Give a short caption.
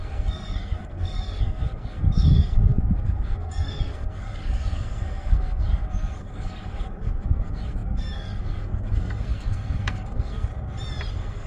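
Animal calls.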